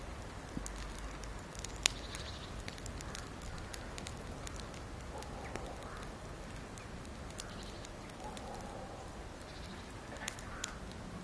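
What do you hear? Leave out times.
Woodpecker tapping at the bark of a pear tree while foraging: irregular single sharp knocks, now and then in quick little clusters, not a drumming roll.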